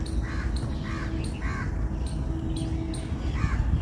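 A crow cawing: four caws in quick succession about half a second apart, then one more near the end, over a steady low rumble and faint high chirps of small birds.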